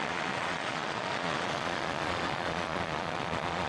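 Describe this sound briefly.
Steady engine hum and machinery noise of a New Holland CR8090 combine harvesting corn and unloading through its auger, together with a New Holland T9.450 four-wheel-drive tractor pulling a grain cart alongside.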